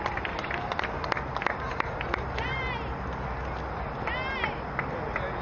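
Voices calling out across a ball field over a steady outdoor background, with two short, high-pitched shouts about two and four seconds in.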